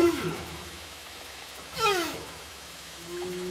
Whales sound by hydrophophone DPA saint paul, ile de la reunion - Whales sound by hydrophophone saint paul, ile de la reunion
Baleines à bosse enregistrées à l'hydrophone DPA au large de saint Paul de la réunion
4 August